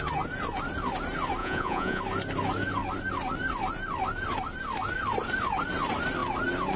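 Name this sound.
police siren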